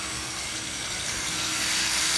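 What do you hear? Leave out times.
Power drill running steadily as it turns the 2-inch auger that feeds salt out of the dispenser spout.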